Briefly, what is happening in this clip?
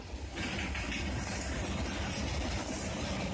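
BNSF freight train's container well cars and tank cars rolling past: a steady noise of steel wheels on rail, with occasional clacks.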